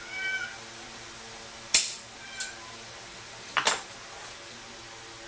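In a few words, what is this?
cat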